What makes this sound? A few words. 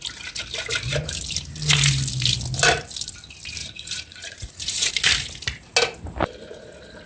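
pouring water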